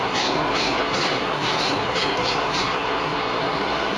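Hand ratchet on a 10 mm bolt, its pawl clicking in short bursts about twice a second as the bolt is spun out, over a steady background hum. A single sharp click near the end.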